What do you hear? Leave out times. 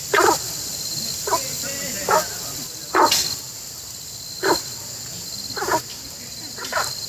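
Frogs croaking in a flooded field.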